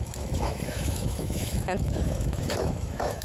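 Low rumble of wind buffeting the microphone and tyre noise from a bicycle being pedalled fast over asphalt. There are a couple of sharp clicks and a brief vocal sound or two.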